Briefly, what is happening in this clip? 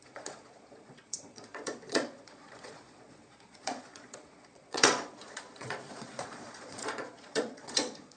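Rubber-gloved hands handling a DDR3 RAM module and the parts inside an open desktop PC case while trying to seat the module in its slot: irregular small clicks and knocks of plastic and metal with rubbing and rustling.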